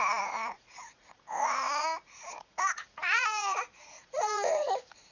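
A young baby babbling and cooing: about four drawn-out vocal sounds with wavering pitch, separated by short pauses.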